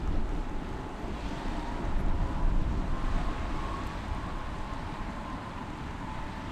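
Strong wind buffeting the microphone, with the engines of a Boeing 787-9 on final approach heard under it as a faint steady whine that swells a little around the middle.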